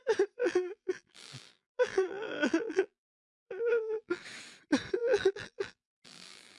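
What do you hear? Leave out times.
A person crying in broken sobs: short wailing cries with gasping breaths between them and brief pauses.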